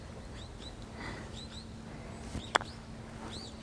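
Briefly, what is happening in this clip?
Small birds chirping faintly, short arched chirps repeated in little runs.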